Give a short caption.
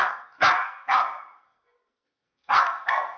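West Highland White Terrier barking.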